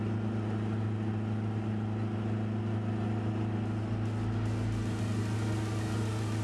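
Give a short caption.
Scania 4-series 580 V8 truck engine heard from inside the cab, pulling at steady revs on the motorway with tyre and road noise underneath.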